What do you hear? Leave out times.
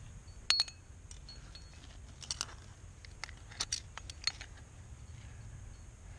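Metal climbing gear clinking.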